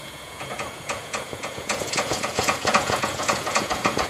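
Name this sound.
whisk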